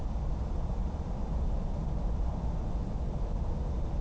Dorridge, West Midlands, UK - Garden 20
3 minute recording of my back garden recorded on a Yamaha Pocketrak